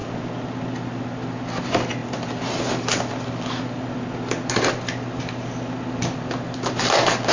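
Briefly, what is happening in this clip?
Cardboard product box being handled and cut open with a utility knife: scattered taps and short scrapes.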